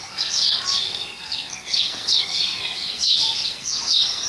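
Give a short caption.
Morning chorus of many small birds: dense, continuous high chirping and twittering, with a few lower sliding whistled notes now and then.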